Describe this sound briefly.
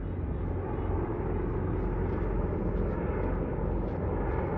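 Formation of helicopters passing overhead: a steady drone of rotors and engines.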